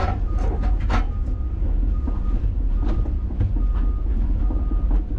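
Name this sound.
excavator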